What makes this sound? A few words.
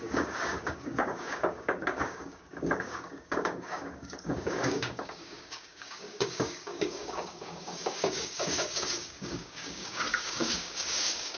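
scraping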